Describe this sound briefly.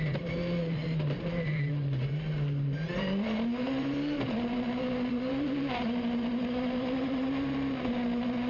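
Honda S2000 engine of a Fouquet four-wheel-drive off-road rally car, heard from inside the cockpit, held at high revs at full speed on a dirt track.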